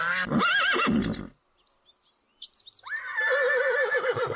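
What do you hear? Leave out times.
A run of different animal calls. First a quick series of high, falling chirps and two short buzzy calls.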